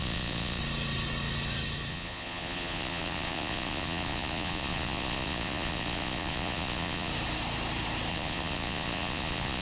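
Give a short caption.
Electric core drill on its stand boring into concrete, running steadily and loudly, with an engine running underneath.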